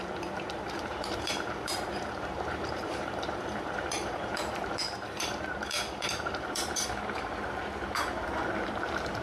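A spoon tapping and scraping against a bowl and the rim of a steel pressure cooker as ground coconut paste is scraped into the pot: irregular sharp clicks, some close together, over a steady background hiss.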